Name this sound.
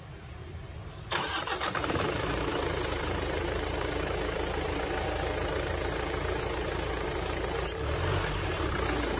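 truck engine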